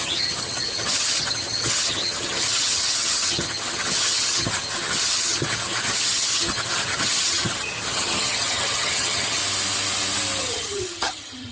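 Vacuum cleaner motor spinning up and running loudly, with air rushing through its hose against a round box in uneven surges and a high whistle that comes and goes. Near the end it is switched off and its pitch falls as it winds down.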